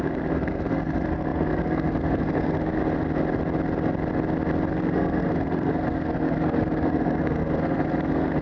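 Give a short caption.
Powered parachute's engine and propeller running steadily at cruise power in level flight, heard close up from the aircraft's frame; the pitch holds constant throughout.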